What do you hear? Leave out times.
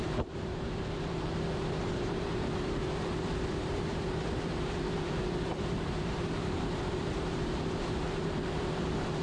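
Mercury outboard motor running steadily at cruising speed, a constant drone, with wind rushing over the microphone.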